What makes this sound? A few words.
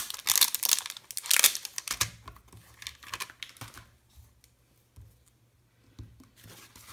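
plastic packaging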